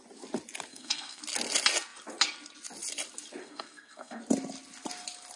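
Onions handled in a metal bowl and peeled by hand: irregular crackling of dry, papery onion skin with a few light knocks.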